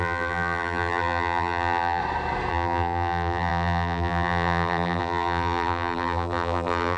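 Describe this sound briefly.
German two-tone fire-engine sirens (Martinshorn), alternating between a high and a low note, with a low engine rumble underneath.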